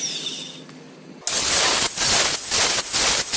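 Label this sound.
hand tool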